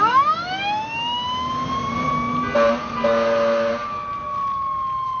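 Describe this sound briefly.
Fire department hazmat truck responding.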